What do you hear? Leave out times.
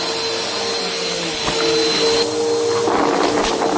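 Bissell bagless upright vacuum cleaner running with a steady motor whine over shag carpet, picking up dry cereal and candy pieces. About five bursts of crunching and rattling come through as the pieces are sucked up.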